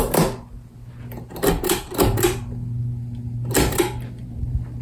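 Ceiling fan pull-chain switch clicking in three quick groups, the sharp clicks of the switch with the chain's rattle, over the steady hum of the Minka Aire Supra's motor; by the end the light kit has been switched off.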